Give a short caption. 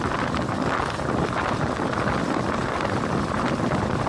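Wind buffeting the microphone of a handlebar-mounted camera on a moving bicycle, over the hum of the tyres on asphalt, with many small rattling clicks from road vibration.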